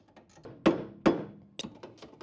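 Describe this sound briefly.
Metal clinks and clanks of tools and parts.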